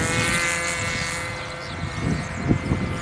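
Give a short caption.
Super Kaos RC model airplane's engine and propeller whining in flight.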